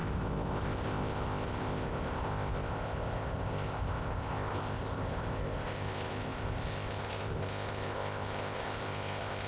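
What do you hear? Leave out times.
Airplane engine drone: a steady low hum under a broad rushing noise.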